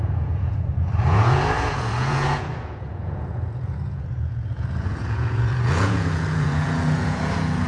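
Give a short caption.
Race off-road buggy engine revving hard and dropping back, over and over, as the throttle is worked.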